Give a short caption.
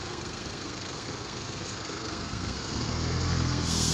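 City buses running past at close range.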